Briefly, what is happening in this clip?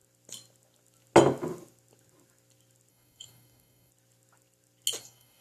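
Glass Ramune soda bottle being drunk from and handled: light clinks as the glass marble shifts in the bottle neck.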